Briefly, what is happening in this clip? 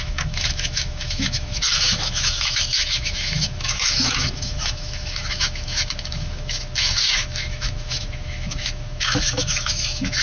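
Folded paper origami units rustling and crinkling as they are handled and slotted together, in irregular short bursts.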